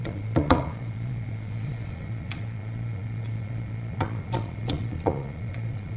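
Light metallic clicks and ticks of a small screwdriver working the screws of a rifle scope's mounting rings: a pair about half a second in, then four more spread over the middle. A steady low hum runs underneath.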